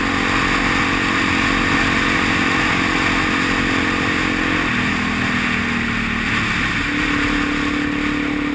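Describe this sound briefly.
Motorcycle engine running under way, heard from the rider's seat over a steady rush of wind.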